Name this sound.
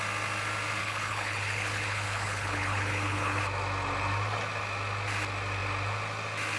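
backhoe loader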